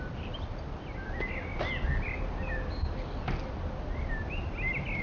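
Bird chirps scattered over a steady low background of outdoor ambience, with two sharp clicks about three seconds in.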